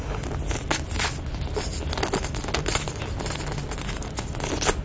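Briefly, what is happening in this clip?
Close-miked wet licking and sucking on a swirl lollipop.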